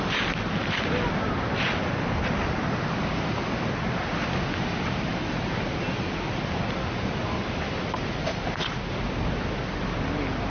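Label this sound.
waterfall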